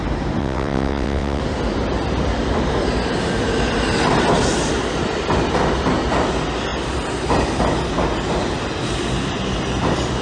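Bombardier R142 subway train running into an underground station: a steady rumble that swells to its loudest about four and a half seconds in, then a quick run of knocks as the cars' wheels pass over the rail joints.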